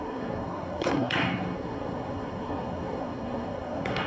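Carom billiard cue striking the cue ball with a sharp click, followed about a quarter-second later by a second bright click of ivory-hard resin balls colliding on a three-cushion table.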